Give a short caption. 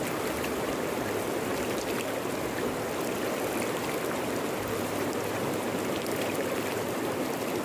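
Fast-flowing river rushing over rocks: a steady, even rush of water with small splashes in it.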